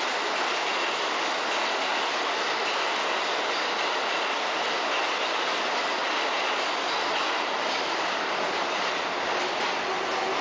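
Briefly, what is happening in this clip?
New York City Subway R44 train running through a station: a loud, steady noise of steel wheels on rail, with scattered clicks over rail joints and a faint high wheel squeal at times.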